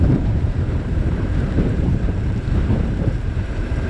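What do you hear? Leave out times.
Wind rushing over the microphone of a camera riding on a moving bicycle, with a steady low rumble from the ride along a paved path.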